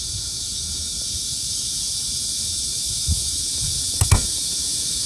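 Steady high-pitched buzzing chorus of cicadas, with two sharp camera-shutter clicks in quick succession near the end.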